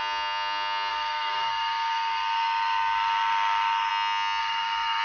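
Wahl 1919 cordless hair clipper running at a steady pitch, its motor (rated 6,900 rpm) humming evenly with many overtones as the blade oscillates.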